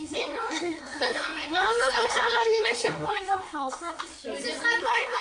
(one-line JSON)
{"title": "Court-St.-Étienne, Belgique - La Chaloupe", "date": "2015-03-23 16:15:00", "description": "La Chaloupe, meaning the small boat, is a ludic place where children can express themselves.", "latitude": "50.65", "longitude": "4.57", "altitude": "62", "timezone": "Europe/Brussels"}